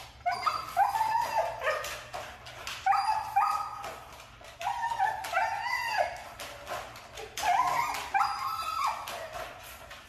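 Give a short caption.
Siberian husky shut in a wire crate, whining and yipping in repeated bursts of rising and falling calls with short pauses between them.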